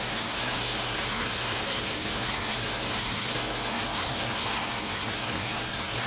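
Steady hiss and patter of water falling in streams from a programmable water curtain and splashing into the basin below, like heavy rain.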